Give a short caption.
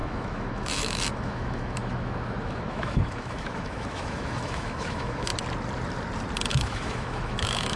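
Wind and river noise on an anchored fishing boat, with a steady low engine hum underneath and a few short hissing bursts.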